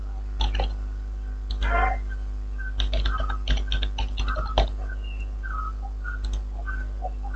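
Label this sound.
computer keyboard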